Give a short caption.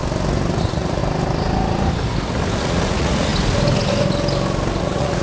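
Go-kart engines running at speed around an indoor track, their pitch rising and falling as the karts accelerate out of corners and ease off into them, with a steady low rumble underneath.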